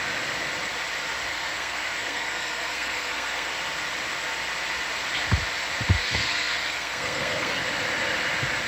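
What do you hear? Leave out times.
Steady hiss of the ROV control-room microphone feed under a faint steady hum.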